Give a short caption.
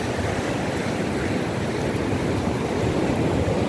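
South Atlantic surf breaking and washing up a sandy beach: a steady rushing noise with no distinct crashes.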